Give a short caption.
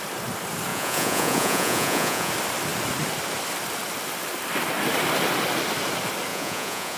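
Small ocean waves breaking and washing up a sandy shore.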